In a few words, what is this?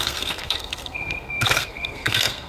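digging tool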